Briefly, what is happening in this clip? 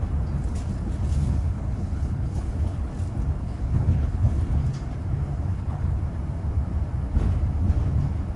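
Running noise of an Osaka Metro Nanko Port Town Line rubber-tyred automated guideway train, heard from inside the cab as a steady low rumble.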